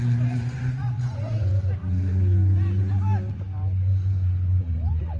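An engine running steadily close by, its pitch dropping about a second in and rising again near the end, with shouts from players and onlookers over it.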